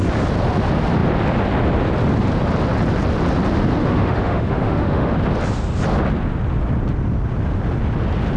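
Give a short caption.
Wind rushing over the microphone during a downhill ski run.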